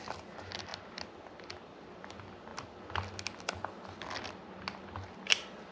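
Hands handling a rubber RC truck tire on a three-piece wheel during gluing, giving scattered small clicks and crinkly ticks, with one sharper click about five seconds in.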